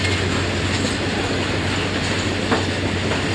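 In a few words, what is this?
train wagons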